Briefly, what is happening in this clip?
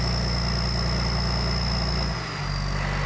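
Motor grader's big turbo diesel engine revving from idle.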